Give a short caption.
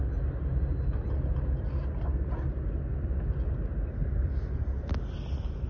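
Steady low rumble of a long intermodal freight train moving away after it has cleared the crossing.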